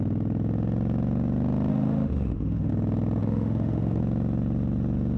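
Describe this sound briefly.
Triumph Scrambler 1200 XC's 1200 cc parallel-twin engine, close-miked and unsilenced by narration.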